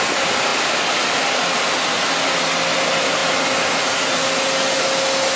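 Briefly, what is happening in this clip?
Steady hiss and whir of a Cincinnati MAG U5-1500 CNC travelling-gantry milling machine running, with a steady mid-pitched whine over it, as the machine is set to drill.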